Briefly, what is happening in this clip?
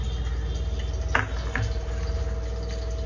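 Small spoon clinking and scraping against a stainless steel bowl as spice paste is mixed.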